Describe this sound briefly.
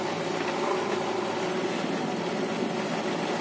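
Diesel engines of a JCB backhoe loader and a John Deere tractor idling steadily.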